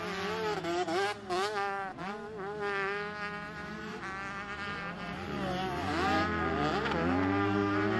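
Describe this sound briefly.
Several motocross bikes racing, their engines revving hard and easing off in turn, the pitch rising and falling again and again as they accelerate and shift, with more than one engine heard at once.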